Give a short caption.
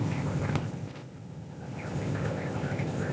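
Steady hum of a reef aquarium's pump over the rush and trickle of circulating water.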